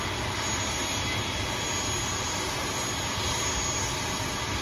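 Turboprop engines of an ATR 42-600 (Pratt & Whitney Canada PW127) running at ground idle on the stand. The sound is a steady rushing noise with a thin, high, unchanging whine.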